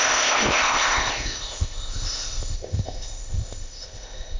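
Electric motor and propeller of a small RC F4U Corsair model taking off: a loud whirring with a high whine that fades over the first two seconds as the plane climbs away. After that a faint whine wavers up and down in pitch in the distance, with wind thumping on the microphone.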